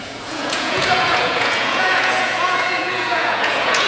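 Spectators talking and calling out, swelling about a second in, with a few sharp thuds of a basketball.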